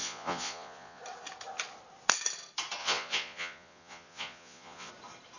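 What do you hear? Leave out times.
Breaker bar and socket working an 18 mm caliper bracket bolt loose on a 2008 Honda Civic's front brake: irregular metallic clicks and clinks.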